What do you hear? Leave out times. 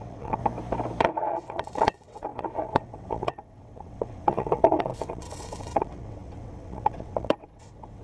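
Epson MX-80 III dot matrix printer printing.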